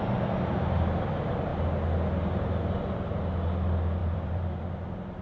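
Scania truck's straight-piped V8 diesel engine running with a steady low drone, slowly fading away over the second half.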